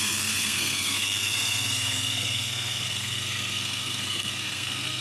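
Small electric chopper running at full speed, grinding blanched almonds into powder: a steady high motor whine over a low hum, its pitch creeping up slightly as the nuts break down.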